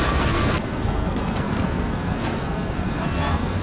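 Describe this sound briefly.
A Mercedes-Benz Citaro single-deck bus driving past close by.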